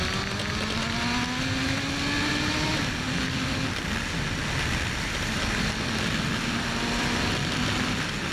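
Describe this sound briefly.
Suzuki GSX-R1000 inline-four motorcycle engine, first idling low under dense crackling and scraping noise from a faulty recording.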